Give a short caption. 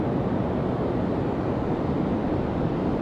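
Small waves breaking on a sandy beach and washing up the shore.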